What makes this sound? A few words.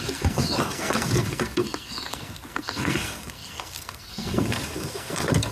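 gear handling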